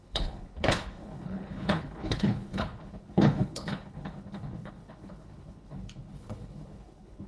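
Handling noise as a rubber O-ring is worked onto the end of a detached chrome kitchen tap spout over a stainless steel sink: a quick run of sharp knocks and clatters about half a second in, lasting a few seconds, then a few faint clicks.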